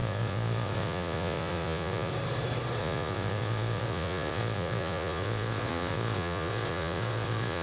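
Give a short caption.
Norfolk Southern diesel locomotives passing close by, their engines giving a steady low drone.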